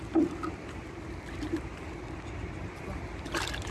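Small fish being dropped into a plastic bucket of water: one loud short plop about half a second in and a brief clatter near the end, over a steady low rumble.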